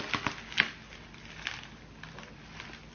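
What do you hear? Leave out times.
Plastic bubble wrap crinkling and rustling as it is pulled and crumpled off plastic pump bottles, with a few sharper knocks in between.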